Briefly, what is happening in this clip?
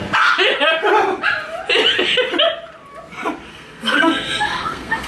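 Laughter and wordless voiced outbursts in three short bursts, a reaction to the burn of an extremely hot sauce.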